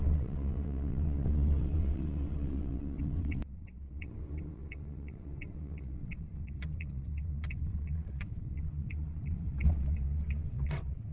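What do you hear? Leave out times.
Inside a Suzuki car's cabin.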